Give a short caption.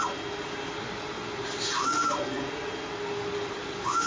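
Mimaki UJF-3042 MkII e UV flatbed printer running a print job: a steady hum.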